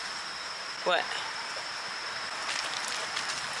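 A steady, high-pitched insect trill running without a break, with a woman's single spoken "What?" about a second in.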